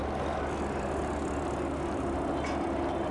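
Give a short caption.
Steady, loud engine drone with a constant low hum and no pauses.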